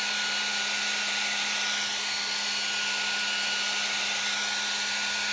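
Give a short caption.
Handheld hair dryer running steadily, blowing air onto wet acrylic paint on a canvas: an even rush of air over a low motor hum, with a thin steady whine above it.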